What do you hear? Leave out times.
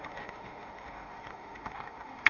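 Crabs clambering over a crab trap and the underwater camera housing.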